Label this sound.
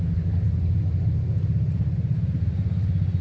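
rumble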